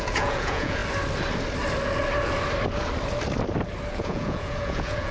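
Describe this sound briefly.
Wind rushing over the microphone of a mountain bike ridden fast.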